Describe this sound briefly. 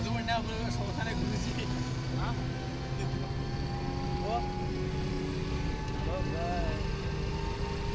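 Three-wheeled auto-rickshaw underway on the road.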